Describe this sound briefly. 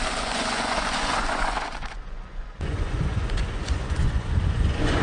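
A car tyre rolling slowly over objects and crushing them in turn: crunching and cracking.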